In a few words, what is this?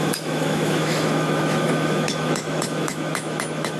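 hammer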